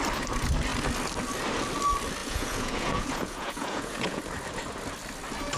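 Mountain bike riding down a dirt trail: steady tyre and wind noise with scattered rattling knocks over bumps, and a short disc-brake squeal about two seconds in.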